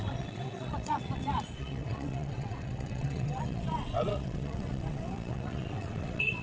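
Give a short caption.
Open-air street market: scattered voices talking nearby over a steady low rumble of traffic.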